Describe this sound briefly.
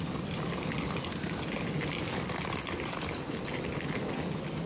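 Wheeled suitcase rolling along a paved path: a steady low rumble with light clicks and rattles from the wheels.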